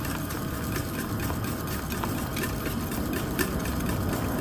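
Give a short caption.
Wire whisk stirring through thick tomato soup in a stainless steel pot, with many light clicks and taps of the tines against the pot and a steady low swishing of the liquid.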